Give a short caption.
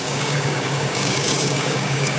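Water running from a bathtub tap.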